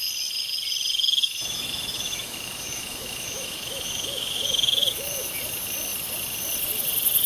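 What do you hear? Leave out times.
Crickets chirping at night.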